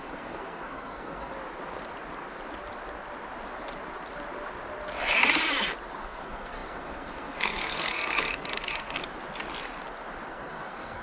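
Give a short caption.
River water running steadily, with small birds chirping now and then.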